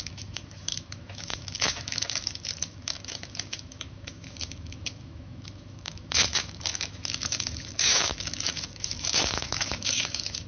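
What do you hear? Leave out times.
Foil wrapper of a trading-card pack being torn open and crinkled by hand.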